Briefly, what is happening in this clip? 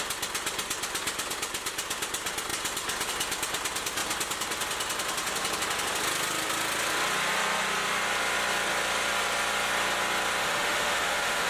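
MTD riding lawn mower engine cold-starting after sitting since autumn.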